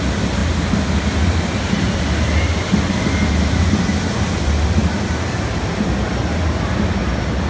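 Steady rushing noise with a strong low rumble, unchanging throughout.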